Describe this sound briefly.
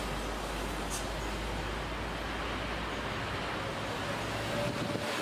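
Jet airliner engines. First a Boeing 737 is at takeoff thrust on its takeoff roll: a steady roar with a whine rising in pitch.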